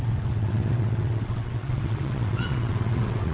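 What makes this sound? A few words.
motorcycle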